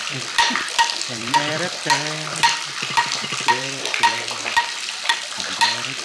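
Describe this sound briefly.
Steady sizzling, crackling hiss of burning torch flames.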